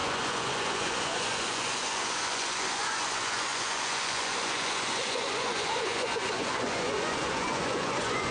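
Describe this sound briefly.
Steady rushing, water-like noise on board the Timber Tower tumble-tower ride as it swings riders out over the water.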